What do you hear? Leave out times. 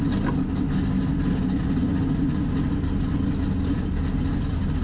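Drag-racing car's engine heard loud from inside the cabin.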